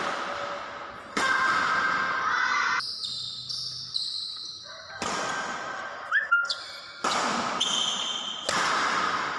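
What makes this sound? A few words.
badminton racket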